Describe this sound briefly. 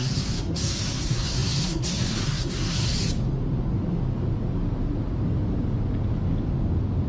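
Gravity-feed compressed-air paint spray gun hissing as base coat goes onto a car's boot lid.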